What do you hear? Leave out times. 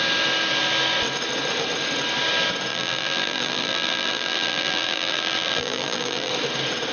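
1980s Gorenje MGA M202 electric hand mixer running at a steady speed, its motor giving a steady whine as the twin beaters whip cream in a glass bowl.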